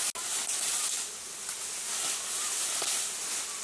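Bamboo-forest ambience: a steady high insect hiss with a few short whistled chirps, and leaves and stems rustling and snapping a few times, the sharpest about three seconds in. The sound briefly cuts out near the start.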